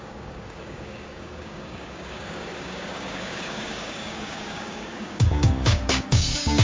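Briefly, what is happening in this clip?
Street traffic at a junction.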